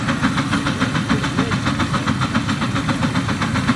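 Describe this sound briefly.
Miniature reproduction Case steam engine working, its exhaust chuffing up the stack in a fast, even beat. The sharp exhaust blasts are what throw the fountain of sparks from the stack.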